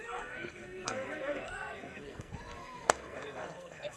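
One sharp smack about three seconds in: a pitched baseball striking the catcher's leather mitt, heard over voices talking.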